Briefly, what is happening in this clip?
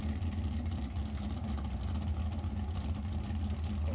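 Jet sprint boat's engine idling steadily as the boat is pushed off into the water.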